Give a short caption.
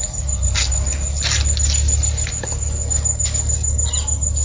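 Garden ambience: a steady high insect drone over a low rumble, with a few soft clicks and rustles from handling the bean plants and bowl.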